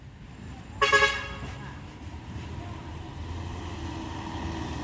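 A short vehicle horn toot about a second in, followed by a truck engine running low and growing slowly louder as the truck approaches.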